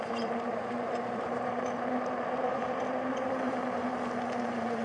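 E-bike hub motor whining steadily under way, over the rolling noise of the tyres.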